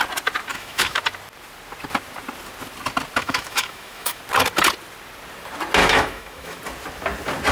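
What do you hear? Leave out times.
Wire bundles, plastic connectors and a sheet-metal panel being handled inside a claw machine cabinet: scattered clicks, rattles and knocks.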